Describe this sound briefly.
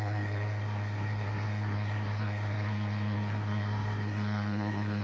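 Wirtgen road milling machine's diesel engine running: a loud, steady drone with a deep hum.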